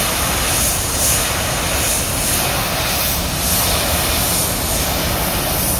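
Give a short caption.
Steady rumble of shipyard machinery in a dry dock.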